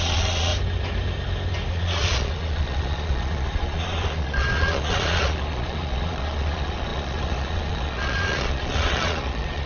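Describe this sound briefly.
Radio-controlled dump truck running as its tipper bed raises and dirt pours off the back. Its motors and sound-module truck noise make a steady mechanical sound, with a few short high beeps.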